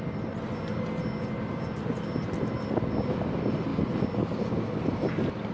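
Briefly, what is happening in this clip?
A steady low engine drone under a hiss of wind and water.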